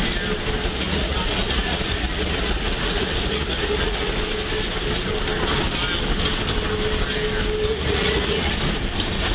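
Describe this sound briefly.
Steel wheels of a Shay-hauled excursion train squealing as it rounds a curve, a steady high squeal over the constant rumble of the rolling cars.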